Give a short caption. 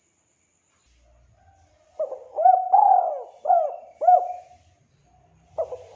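Spotted dove (tekukur) cooing its 'kuk 2' call.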